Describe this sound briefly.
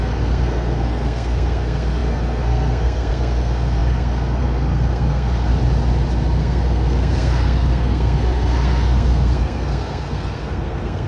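Car cabin noise while driving.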